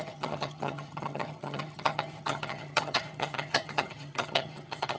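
Hand socket ratchet clicking in quick, irregular strokes, several a second, over a steady low hum.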